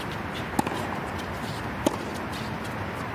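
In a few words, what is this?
tennis ball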